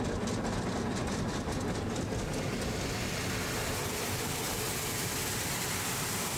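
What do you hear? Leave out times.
Car wash machinery heard from inside the car's cabin: a loud, steady rumble with a fast flutter.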